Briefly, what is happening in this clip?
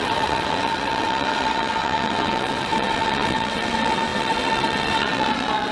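Berlin S-Bahn electric train in motion close by: the electric traction drive whines with several steady tones that drift slowly in pitch, over the rumble of wheels on the track.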